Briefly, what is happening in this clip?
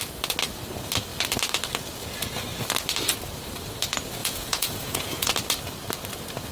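Campfire crackling and snapping in irregular sharp pops.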